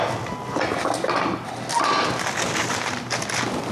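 Metal tortilla press being worked and opened, with the plate and handle knocking and parchment paper rustling as it is peeled back from the freshly pressed corn tortilla. The sound is an irregular run of clicks and rustles, loudest about two seconds in.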